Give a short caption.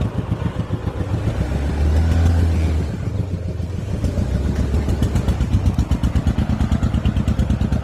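Single-cylinder diesel engine of a loaded công nông farm truck chugging with a fast, even thudding beat as it drives on a dirt track.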